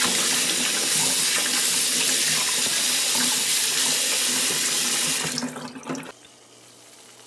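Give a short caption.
Kitchen faucet running water over cut potatoes in a bowl in a stainless steel sink, splashing as hands rub and rinse them.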